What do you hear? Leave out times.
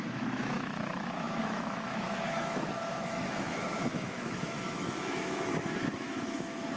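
Twin-turbine Eurocopter EC155 helicopter lifting off and climbing away. The turbines and rotors run steadily and loudly.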